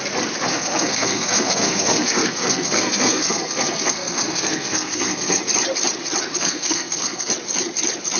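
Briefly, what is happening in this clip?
Dobby rapier loom running at speed while weaving cotton grey cloth: a fast, even mechanical clatter of repeated strokes.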